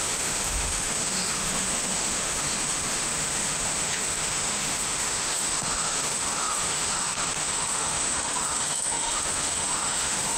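Light rain falling on a pond, a faint steady hiss, under an insect's high, continuous pulsing trill. About halfway in a second rapid pulsing animal call joins and grows louder.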